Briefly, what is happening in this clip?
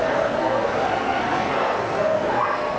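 Dogs barking over steady crowd chatter.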